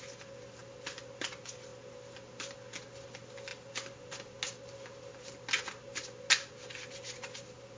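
Tarot cards being handled, with scattered, irregular light clicks and snaps, the sharpest about two-thirds of the way in. A faint steady electrical hum runs underneath.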